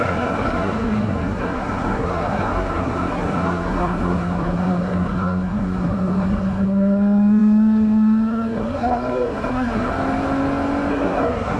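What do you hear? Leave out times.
1989 BMW 325i's 2.5-litre straight-six engine at speed on a race track, heard from inside the stripped, caged cabin. The note rises and falls with throttle and gears.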